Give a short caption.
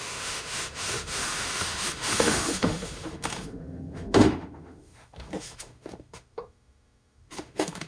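A model car's box and packaging being handled and opened.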